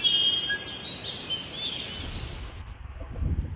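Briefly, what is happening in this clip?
Jungle ambience.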